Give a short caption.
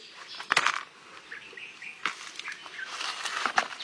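A blade chopping into green coconut husks.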